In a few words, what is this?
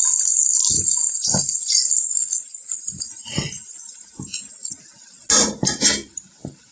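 frying pan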